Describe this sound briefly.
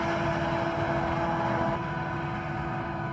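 Claas Jaguar 880 forage harvester chopping corn, its engine and chopping drum running steadily with several held tones, alongside a tractor pulling the forage wagon.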